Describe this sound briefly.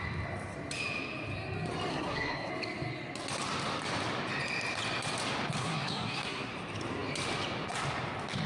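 Badminton drill: repeated racket strikes on the shuttlecock and footsteps on a wooden court, with short squeaks of shoes between them.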